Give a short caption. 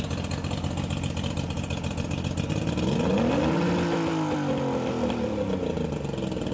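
2001 Mercury 50 hp two-stroke outboard motor running at idle.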